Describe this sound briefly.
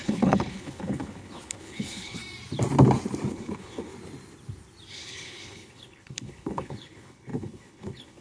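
Two-week-old mini goat kids bleating.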